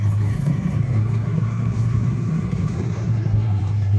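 Auto-rickshaw's small engine running steadily, heard from inside the open passenger cabin.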